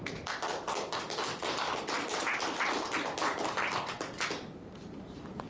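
Small audience applauding, a dense patter of hand claps that fades out about four seconds in.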